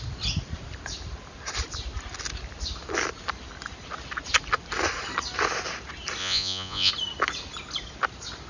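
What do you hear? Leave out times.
Close-miked eating sounds from enoki mushrooms being slurped and chewed: many short wet mouth clicks and smacks.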